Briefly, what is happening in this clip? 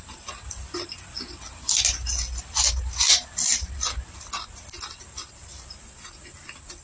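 Close-up eating sounds from a person chewing a mouthful of rice and sardine: irregular wet mouth clicks and lip smacks.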